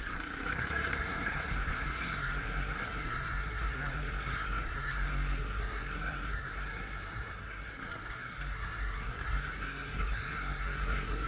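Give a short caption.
Off-road vehicle engine running under way across sand, its pitch rising and falling with the throttle, heard from a helmet camera with wind rushing on the microphone.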